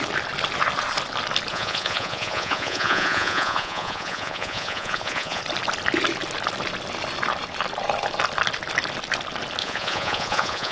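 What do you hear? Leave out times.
Chicken curry boiling in a pan.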